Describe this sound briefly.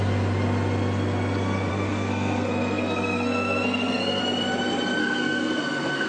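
Škoda RegioPanter electric multiple unit pulling away and accelerating, its traction drive whining in a rising pitch over a steady low hum.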